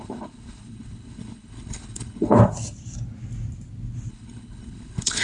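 A rough crystal stone set down on a wooden tabletop with a single sharp knock about two seconds in, amid faint handling clicks. A short papery rustle near the end.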